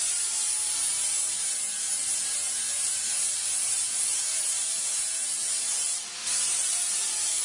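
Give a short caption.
High-speed handheld sanding or grinding tool working the edge of a sheet-metal plate: a steady, hissing rasp with a faint high whine. The tool stops briefly a few times and the whine climbs back up as it restarts.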